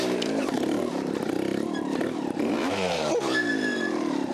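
Trials motorcycle engine blipped on the throttle while the bike is ridden up a muddy bank: the revs drop away at the start, rise sharply again about three seconds in, and fall back.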